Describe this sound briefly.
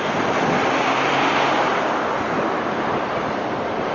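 Road traffic on a wide multi-lane road: cars and trucks driving up and pulling in.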